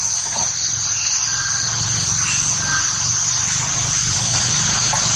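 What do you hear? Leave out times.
Steady, high-pitched insect chorus droning without a break.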